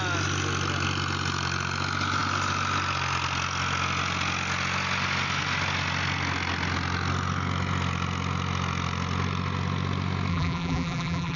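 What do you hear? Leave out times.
Diesel farm tractor running steadily under load while pulling a plough through dry soil.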